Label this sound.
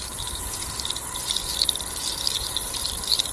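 rattle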